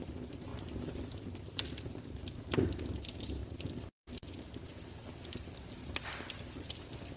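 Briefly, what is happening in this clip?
Wood fire burning in a glass-fronted fireplace insert: irregular crackles and sharp pops over a steady low rush of flame.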